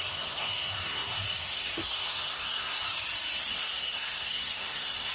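Cordless drill spinning a scrub brush against a car's floor carpet and sill trim: a steady whirring scrub, with a single knock about two seconds in.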